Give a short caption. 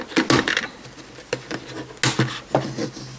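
Plastic tear-off tabs on a plastic bucket lid being pulled up by hand: a few sharp plastic clicks and snaps.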